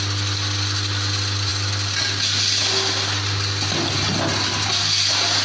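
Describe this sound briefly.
Tablet-counting sachet packing machine running: a steady low electrical hum.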